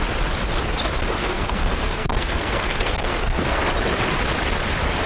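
Wind buffeting the microphone: a loud, steady rumble with hiss over it.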